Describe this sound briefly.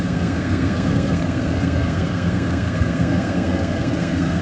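A steady low hum over a pan of sauce cooking down, with a few sharp clicks of a spoon and spatula knocking against the nonstick frying pan during stirring.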